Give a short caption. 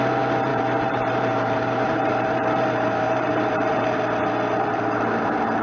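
Motorcycle engine running at a steady cruise with wind and road noise: a steady whine that creeps up slightly in pitch.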